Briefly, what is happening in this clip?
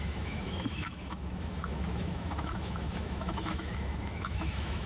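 Leaves and a twig crackling and snapping as a macaque grabs and pulls at a leafy branch.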